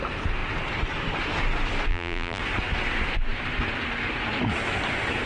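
An OO-gauge model train running on the layout's track, a steady whirring rumble of motor and wheels on rail.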